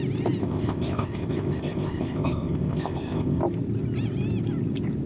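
Birds calling throughout in quick runs of short, high, rising-and-falling chirps, over a steady low hum, with a few faint knocks.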